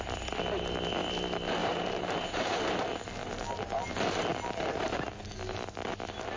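Several voices talking over one another at once, a dense babble with no single clear speaker, dropping in level near the end.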